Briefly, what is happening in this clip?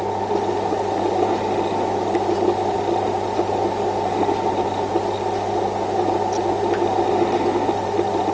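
A long-haired dachshund chewing and gnawing on a small toy, with scattered soft clicks, over a steady low hum.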